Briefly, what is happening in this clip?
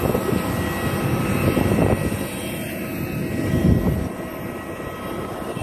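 Jet airliner running on the airport apron: a steady rush of engine noise with thin, steady whining tones.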